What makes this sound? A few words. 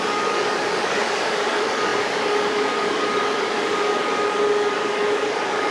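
passenger train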